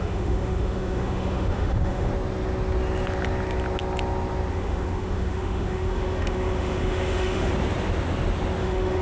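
Ship engines droning steadily across the harbour water: a low rumble with a hum of several steady tones. A few faint high ticks come about halfway through.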